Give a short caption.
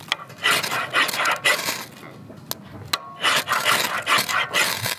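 A knife shaving thin curls off a dry softwood stick to make a feather stick, heard as a run of short, irregular scraping strokes.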